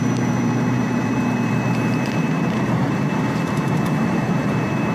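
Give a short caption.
Steady road noise heard from inside a car's cabin while driving at highway speed: tyres on asphalt and the engine running.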